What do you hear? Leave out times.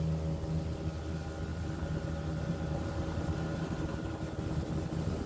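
Outboard motor running at a steady cruising speed, pushing a small aluminium boat across the water: a constant engine note over a steady rush of noise.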